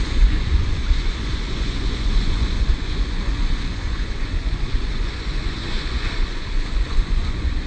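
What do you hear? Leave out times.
Small waves washing and splashing against granite jetty boulders, a steady hiss of surf, with wind rumbling on the microphone.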